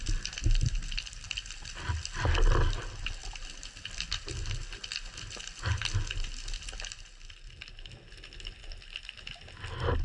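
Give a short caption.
Underwater sound picked up by a diver's camera: low water rushing that swells and fades in surges.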